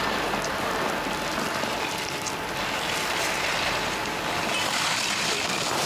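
Skis carving and scraping on packed snow through giant slalom turns. The hiss swells and grows loud over the last two seconds as the skier nears.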